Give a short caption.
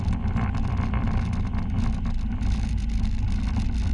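Side-by-side UTV engine running as it drives a rough dirt trail, with frequent knocks and rattles from the vehicle.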